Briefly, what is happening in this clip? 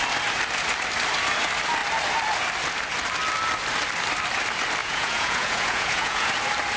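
Large stadium concert audience applauding steadily, a dense wash of clapping with occasional whistles and cheers rising above it.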